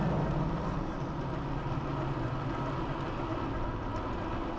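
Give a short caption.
Steady riding noise from an e-bike cruising at about 15 mph on asphalt: a rush of wind and tyre noise with a faint steady hum.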